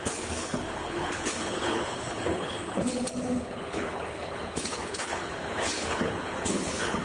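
Automatic bottle-filling machine running: a steady mechanical noise from the conveyor and filler, broken every second or so by short hisses and clacks from its pneumatic cylinders.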